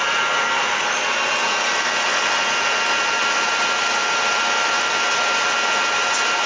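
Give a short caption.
Metal lathe running steadily while turning metal, a continuous whir with several steady gear whines.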